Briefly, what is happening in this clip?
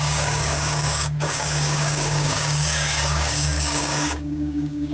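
Airbrush spraying paint in a steady hiss.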